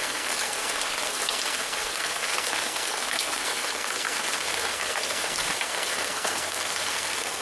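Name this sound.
rain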